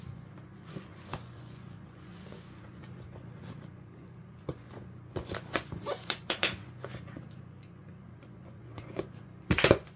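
Scissors slitting the packing tape on a cardboard box: scattered clicks and scrapes of the blades and cardboard, busiest in the middle. Near the end comes a single louder ripping rasp as the flaps are torn apart.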